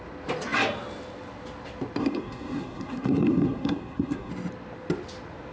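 Metal handling clatter as the heat-treat furnace door is unlatched and swung open and tongs grip the hot steel crucible: a short scrape about half a second in, one loud clank a little past two and a half seconds in, then several lighter clicks and knocks, over a faint steady hum.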